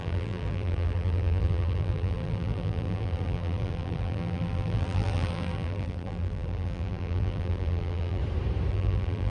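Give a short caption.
Scania V8 truck under way: a steady low engine and road rumble.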